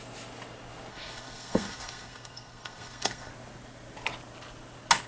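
A few short, sharp clicks and small knocks, four spread over the stretch with the sharpest near the end, over faint room hiss.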